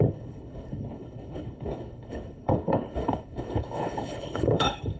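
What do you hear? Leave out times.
Kitchen ware being handled and set down: a glass measuring cup and a plastic mixing tub give scattered knocks and clinks.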